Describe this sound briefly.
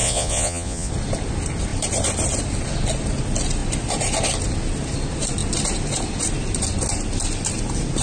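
Small knife cutting and scraping around the inside of a red bell pepper to hollow it out.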